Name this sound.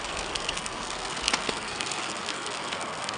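outdoor ambience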